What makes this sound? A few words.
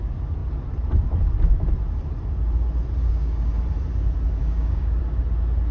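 car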